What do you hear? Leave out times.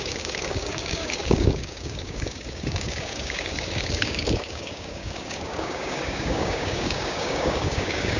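Wind buffeting the microphone over steady heavy rain and rainwater running across the ground.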